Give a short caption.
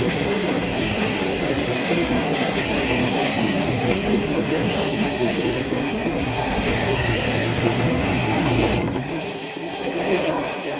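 Cars of a CSX freight train rolling past at close range: steady wheel-on-rail noise with clickety-clack over the rail joints.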